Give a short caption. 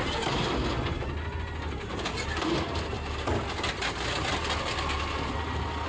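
Automated side-loader garbage truck at the curb: the diesel engine runs steadily while the lifting arm works, with a whine in places and a dozen or so sharp clanks and bangs as carts are gripped, dumped and set down.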